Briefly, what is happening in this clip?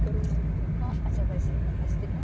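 Steady low rumble of a moving car heard from inside the cabin, with quiet voices talking over it.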